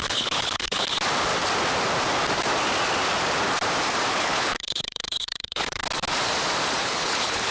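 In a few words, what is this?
firecracker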